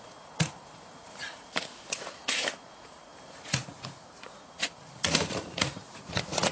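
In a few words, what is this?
briefcase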